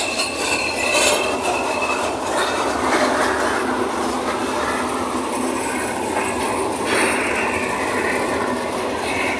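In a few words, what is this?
train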